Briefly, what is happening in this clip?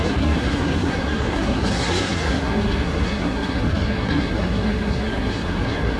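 A Frecciabianca ETR 460-family electric train pulling away and receding.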